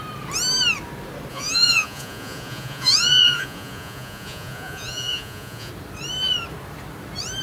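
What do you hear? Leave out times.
Kitten mewing.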